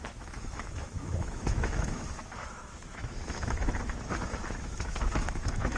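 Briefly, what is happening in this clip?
Mountain bike descending a dirt forest trail: wind buffeting the microphone in a steady low rumble, with tyres on dirt and scattered knocks and rattles from the bike over bumps.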